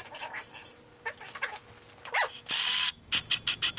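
Hands and tools working on a motorcycle engine's top end: light metal clinks and scrapes, a short squeak about halfway through, then a quick, even run of about seven sharp clicks near the end.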